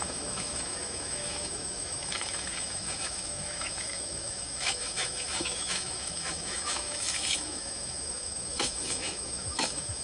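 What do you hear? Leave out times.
Steady, faint high-pitched insect chirring, with a scattering of sharp clicks or knocks.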